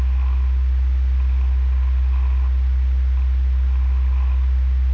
Sound effects > Other mechanisms, engines, machines
Desktop fan (side miced 10cm away) 64hz
Subject : A traditional "big" desktop tabletop fan. 3 bladed 25CMish blade to blade. Date YMD : 2025 July 23 Early morning. Location : France indoors. Sennheiser MKE600 with stock windcover P48, no filter. Weather : Processing : Trimmed and normalised in Audacity.
3-blade, air, buzz, Fan, FR-AV2, hum, humm, Hypercardioid, MKE-600, MKE600, near, noise, Sennheiser, Shotgun-mic, Shotgun-microphone, side-mic, Single-mic-mono, Tascam